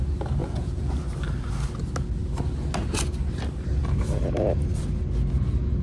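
Handling noises as a white paperboard takeout box is opened and tilted toward the camera: a few sharp taps and light rubbing, with the loudest tap a little under four and a half seconds in, over a steady low room hum.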